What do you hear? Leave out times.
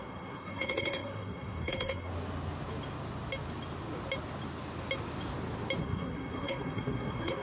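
Hong Kong pedestrian crossing audible signal.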